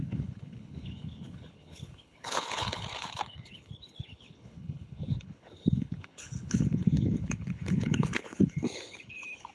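Footsteps on a dry dirt and gravel bank, with the rubbing and knocking of a hand-held phone being carried, and a brief rush of rustling about two seconds in.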